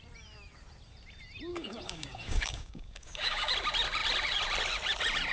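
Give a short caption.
Small birds chirp softly.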